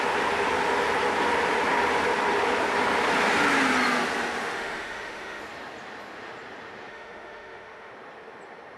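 A Deutsche Bahn ICE high-speed train runs through the station at speed, a loud steady rush of wheels and air. Near the end of its pass, about three to four seconds in, a tone falls in pitch as it goes by. The noise then fades steadily as the train moves away.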